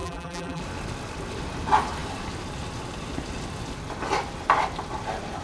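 Masala gravy sizzling steadily in a frying pan as it is spooned over the chicken, with a spoon knocking against the pan about one and a half seconds in and twice more a little past the middle.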